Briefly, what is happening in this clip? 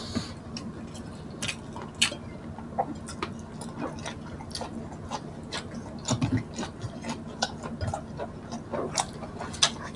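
A person chewing and eating a mouthful of sinigang with salmon head and shrimp close to the microphone, with many short clicks throughout. A steady low hum runs underneath.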